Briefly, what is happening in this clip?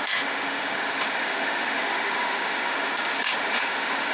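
Scattered metallic clinks and clanks of hand tools against engine parts, about half a dozen sharp ones.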